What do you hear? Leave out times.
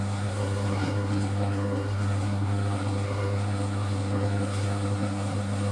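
ED9M AC electric multiple unit running, heard from inside a passenger car: a steady low hum with overtones over the continuous noise of the ride.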